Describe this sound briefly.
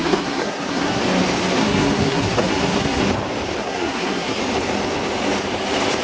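A steam tank locomotive and a diesel shunter running side by side on parallel tracks, heard from the steam engine's cab: a steady mix of engine and wheel-on-rail noise with some clickety-clack.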